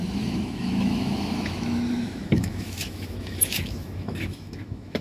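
A motor vehicle's engine hums and rises a little in pitch for about three seconds, then cuts off sharply. A few light clicks and taps follow.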